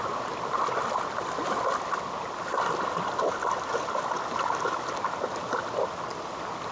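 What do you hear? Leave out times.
Shallow river running steadily.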